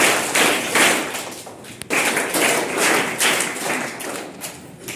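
Audience of schoolchildren applauding: a dense patter of many hands clapping that swells and ebbs, then dies away near the end.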